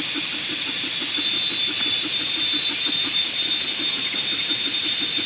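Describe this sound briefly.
Steady high-pitched insect drone.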